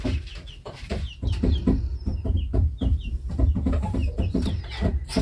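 Young Silkie chicken peeping over and over, short high chirps that fall slightly in pitch, often in quick pairs, with soft splashing and handling noise as it is washed in the water.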